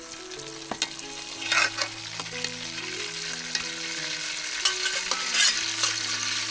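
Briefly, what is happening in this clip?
Food frying in a pan, sizzling steadily as it is stirred, with a utensil knocking against the pan several times.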